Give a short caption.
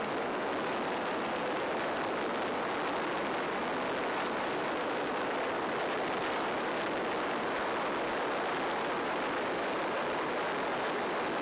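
Racing motorcycle engine held at high revs at race speed, heard from an onboard camera with heavy wind rush over the microphone; the sound is loud and steady.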